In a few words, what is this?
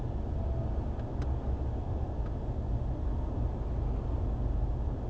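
car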